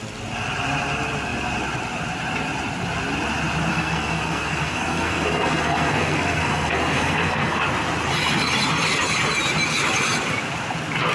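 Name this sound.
dump truck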